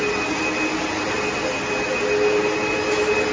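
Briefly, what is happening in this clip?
Schindler 321A holeless hydraulic elevator running as the car arrives at the landing: a steady mechanical hum with a thin whine.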